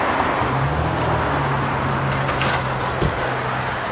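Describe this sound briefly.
Road traffic.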